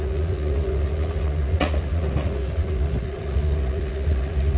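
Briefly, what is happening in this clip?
Steady mechanical hum over a low rumble.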